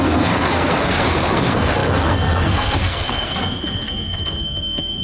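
Aftermath of a car crash in a safety film: a dense rushing noise with a low rumble that slowly fades away, and a steady high-pitched ringing tone that starts about one and a half seconds in and holds on.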